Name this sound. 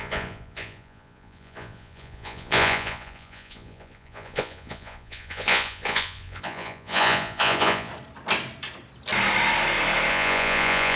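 reciprocating saw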